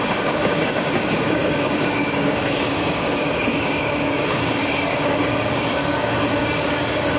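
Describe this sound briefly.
A freight train's cars roll past close by, with a steady loud rumble of steel wheels on rail and thin squealing tones from the wheels that drift slowly in pitch.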